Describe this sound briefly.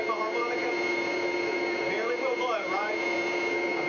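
Rainbow vacuum cleaner's motor running with a steady high whine while vacuuming a couch cushion, its pitch stepping slightly a few times.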